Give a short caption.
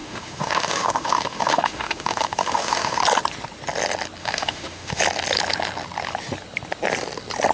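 A goat slurping and lapping a drink from a hand-held plastic cup.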